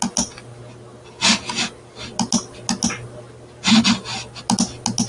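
Computer mouse clicks: a series of short, sharp clicks at irregular intervals, several of them in quick pairs.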